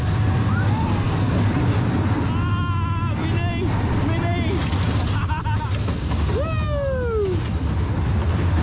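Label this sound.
roller coaster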